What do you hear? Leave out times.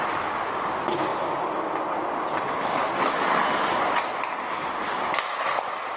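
Ice hockey skates scraping and carving on the rink ice, with sharp clacks of sticks and puck at several points.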